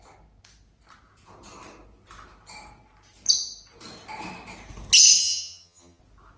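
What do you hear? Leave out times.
Lovebirds making soft chirps and clicks.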